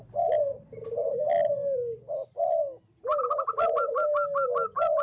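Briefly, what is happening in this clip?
A layered recording of dove calls: spotted dove, ringneck dove and zebra dove.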